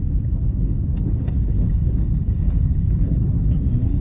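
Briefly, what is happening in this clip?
Steady road rumble inside a moving car's cabin.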